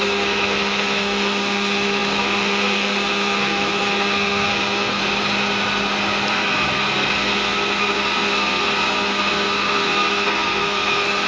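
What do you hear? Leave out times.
A CME FCM 5000 travelling-column CNC milling machine running under power: a steady mechanical hum with several held tones over a noisy hiss.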